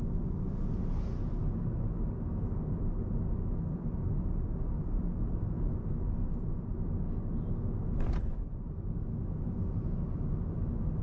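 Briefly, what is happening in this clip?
A car driving, with a steady low rumble of road and engine noise.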